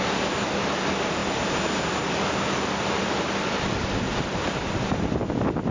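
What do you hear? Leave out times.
Conveyor line running with shrink-wrapped bottle packs on its rollers and chain.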